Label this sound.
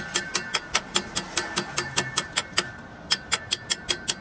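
hammer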